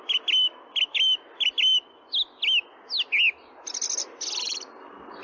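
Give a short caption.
A bird singing.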